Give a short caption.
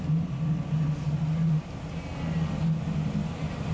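PATCO rapid-transit car running along the track at about 20 mph, heard from its front cab area: a steady low rumble of wheels and motors with a faint steady high tone.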